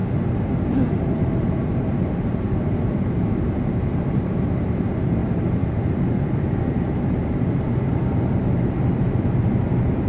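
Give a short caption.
Cabin noise inside an ANA Boeing 787-9 airliner in flight: the steady rush of its Rolls-Royce Trent 1000 jet engines and the airflow past the fuselage, with a faint tone that slowly wavers up and down.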